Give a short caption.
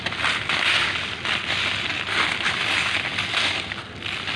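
Dry lumps of reused cement crumbled by hand onto a plastic sheet: continuous gritty, crunchy crumbling, full of small crackles, as the powder and crumbs fall onto the plastic.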